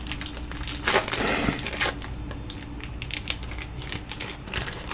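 Trading card pack wrapper being torn open and crinkled by hand, busiest in the first two seconds, then sparser rustles and ticks.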